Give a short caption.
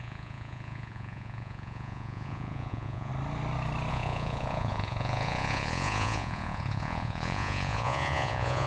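Enduro dirt bike engine heard close up from the rider's helmet, revving up and down over and over as the bike is ridden along a rough trail.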